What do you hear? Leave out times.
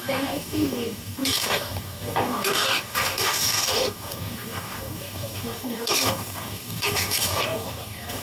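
Metal spatula stirring vegetables in a steaming metal wok, with several sharp scrapes and clinks against the pan at irregular intervals over a soft sizzle.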